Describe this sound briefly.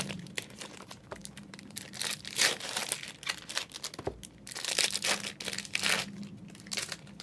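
Foil trading-card packs crinkling and rustling as they are handled and set down in stacks, in irregular short bursts.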